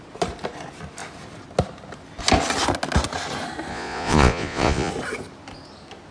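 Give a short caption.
Bottles and a cardboard champagne gift box being handled on a kitchen counter: scattered light knocks and clicks.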